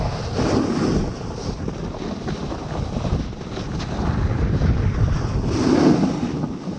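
Wind rushing over a GoPro Hero 6's microphone as a snowboard carves down a groomed piste. The board's edge scraping the snow swells louder with the turns, about half a second in and again near the end.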